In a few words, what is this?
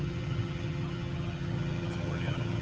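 car engine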